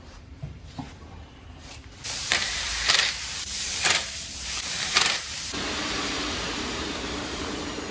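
Hissing: a few loud bursts of hiss, then from about halfway a steady hiss with a low hum and a faint whine falling in pitch, the sound of a two-post car lift lowering the car.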